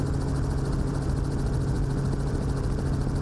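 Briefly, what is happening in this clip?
Helicopter in level flight, heard from inside the cabin: a steady engine and rotor drone with a fast, even beat.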